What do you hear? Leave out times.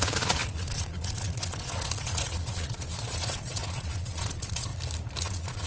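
Thin clear plastic bags crinkling and rustling as bags of crisp chiffon-cake rusks are handled, with a few sharp clicks and knocks.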